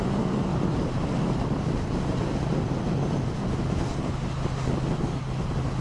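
Triumph Bonneville T100's 900 cc parallel-twin engine running at a steady speed on the move, under a loud rush of wind and road noise.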